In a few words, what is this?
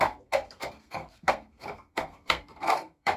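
scraping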